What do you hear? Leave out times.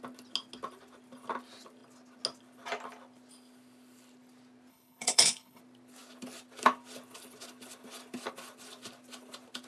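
Spatula and knife clinking, tapping and scraping against a stainless steel mixing bowl as chunks of butter are dropped in and worked, in irregular clicks and knocks over a steady low hum.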